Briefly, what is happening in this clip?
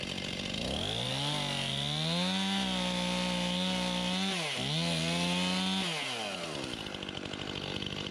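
Stihl Farm Boss two-stroke chainsaw cutting firewood.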